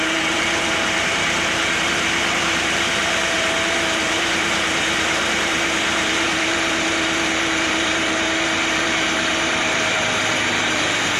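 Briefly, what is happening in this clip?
TAFE tractor's diesel engine running steadily while working the hydraulic tipping trolley to dump soil.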